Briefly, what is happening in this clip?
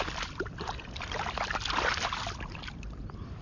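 Shallow river water splashing and sloshing around a large Chinook salmon as it is handled in the shallows.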